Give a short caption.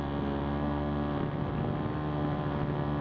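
An RC model aeroplane's motor and propeller running under power, heard from on board.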